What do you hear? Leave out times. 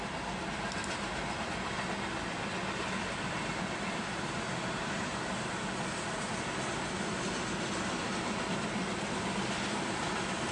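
Diesel-hauled freight train passing.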